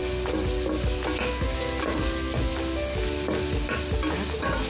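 Sliced onion and garlic sizzling in hot oil in a metal pot, sautéed as the base for pancit canton. A wooden spoon stirs them, scraping and knocking against the pot about twice a second.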